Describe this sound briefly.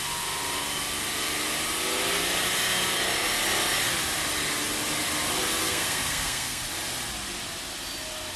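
2008 Mercedes-Benz E-Class engine and drivetrain running on a test, the raised rear wheel spinning in gear.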